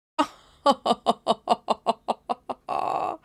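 A woman laughing in a run of about ten short, quick pulses, about five a second, ending in a breathy intake of air.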